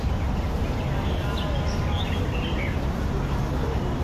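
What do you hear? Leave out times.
Outdoor ambience: a steady low rumble with small birds chirping now and then, and faint voices.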